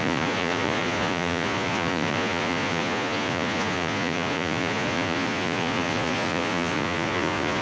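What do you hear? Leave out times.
Torrential monsoon rain pouring down in a steady, dense hiss.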